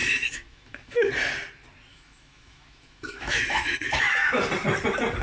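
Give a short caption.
People coughing, spluttering and laughing in reaction to a foul-tasting shot.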